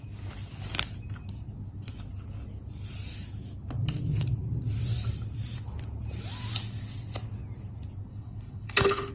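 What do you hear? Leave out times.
Handling noise of a fabric bottle strap and its plastic buckle and lid handle being threaded and adjusted: rubbing and rustling.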